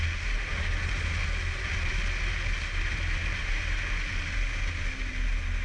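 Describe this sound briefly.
Snowmobile engine and track running steadily at trail speed, with a heavy low rumble.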